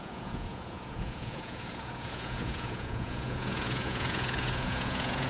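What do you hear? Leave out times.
The spinning rotor of a wind-powered car whirring as the car is pushed off and rolls on tarmac, mixed with gusty wind noise.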